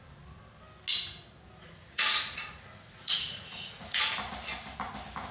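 A pair of small hand cymbals clashed together by a toddler: several bright metallic clashes about a second apart, each ringing briefly, then a few lighter taps near the end.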